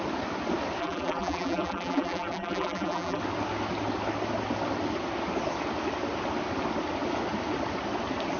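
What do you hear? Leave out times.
Shallow stream running over rocks.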